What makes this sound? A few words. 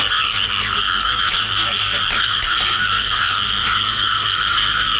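frogs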